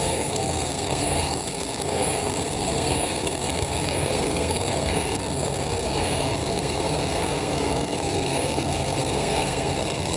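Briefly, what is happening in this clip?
Stick (shielded metal arc) welding with a 6010 electrode on DC positive.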